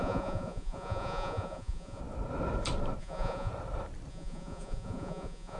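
Soft breathing close to the microphone, in swells about a second long, with one sharp click about three seconds in as a crimp tool and insulated spade terminal are handled.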